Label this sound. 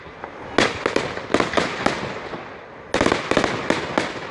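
fireworks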